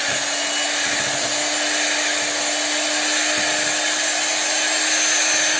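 Electric hand mixer running steadily with its beaters in thick cake batter. The motor speeds up with a brief rising whine at the start, then holds one steady pitch.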